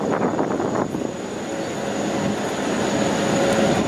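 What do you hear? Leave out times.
Aircraft engine noise, a steady rushing sound with a faint steady tone, growing gradually louder.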